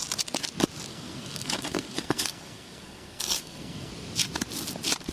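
High-heeled patent-leather pump scraping and grinding against granite and gritty sand: an irregular string of sharp clicks and crunchy scrapes.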